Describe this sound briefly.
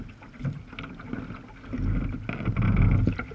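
Choppy sea water slapping and splashing against the hull of a sea kayak under way, heard through its deck: a steady rush of water and wind broken by irregular knocks and low thumps.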